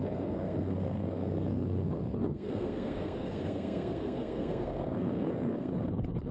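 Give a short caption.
Loud, steady wind rushing and buffeting over a helmet-mounted camera in a jump plane's open door, with the aircraft's engine droning beneath. After the skydivers exit, it carries on as freefall wind.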